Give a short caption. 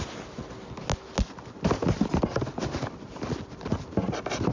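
Cardboard slipcover being forced back over a DVD box set: rubbing, scraping and knocking of cardboard on the case.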